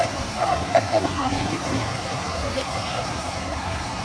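Water rushing steadily over a small weir in a stone-lined channel, with faint voices in the background and one short click about a second in.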